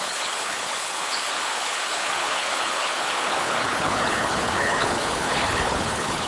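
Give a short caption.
JR Central 313 series electric train drawing into the station platform.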